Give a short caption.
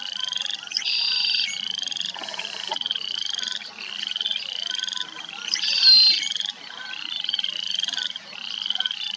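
A frog calling over and over: short high calls repeated in a steady rhythm.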